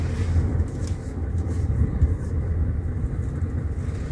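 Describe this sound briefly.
Scania truck's diesel engine running steadily at low revs, heard from inside the cab.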